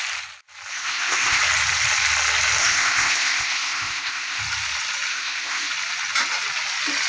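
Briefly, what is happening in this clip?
Hot oil sizzling steadily around marinated chicken pieces shallow-frying in a pan.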